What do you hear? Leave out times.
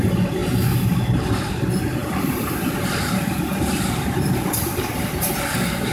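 Autorack freight cars rolling past: a steady rumble of steel wheels on the rails.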